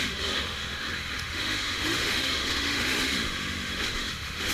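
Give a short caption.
Dirt bike engine ridden hard on a rough trail, revving up and dropping back over and over as the throttle is worked. Clattering and knocks from the bike over the bumps sound along with it.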